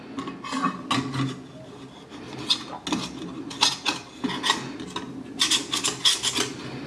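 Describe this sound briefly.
Hands working a metal heat sink plate: rubbing and scraping as thermal paste is spread over it, with short metallic clinks and clatter from handling the plate and screws.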